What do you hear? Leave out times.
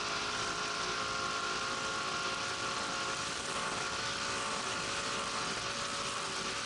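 Racing powerboat's engine running hard and steadily at speed, heard from on board.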